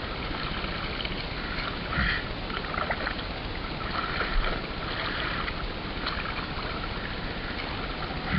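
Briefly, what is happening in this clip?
Gill net being hauled by hand out of the water into a small boat: a steady wash of water with a few short, louder thumps scattered through.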